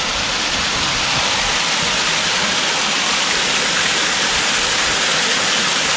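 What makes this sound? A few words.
water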